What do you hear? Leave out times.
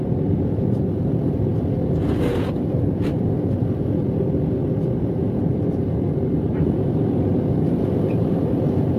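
Steady roaring rumble of workshop equipment running without a break.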